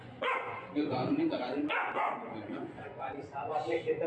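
A puppy barking in a quick series of short, sharp yaps while scuffling with a cat.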